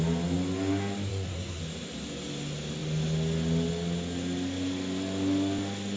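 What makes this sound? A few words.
car engine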